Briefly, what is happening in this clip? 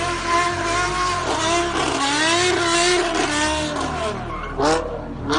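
BMW sedan's engine revving hard with tyres squealing through a burnout drift, its pitch swinging up and down.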